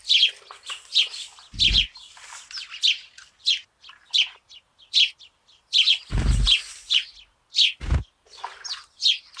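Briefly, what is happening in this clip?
A flock of house sparrows chirping non-stop, many short rapid chirps overlapping, with several low thuds and rumbles in between.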